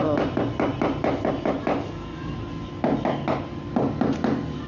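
Rubber mallet tapping a ceramic floor tile down into its bed of wet mortar. There are quick, sharp taps, about four or five a second for two seconds, then after a short pause two more brief runs of taps. The tapping seats the tile fully so no hollow spot is left under it.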